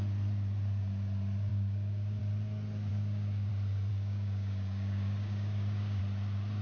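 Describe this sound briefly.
2004 Lamborghini Murciélago's 6.2-litre V12 idling steadily.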